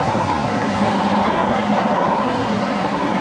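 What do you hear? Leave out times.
Steady highway traffic noise.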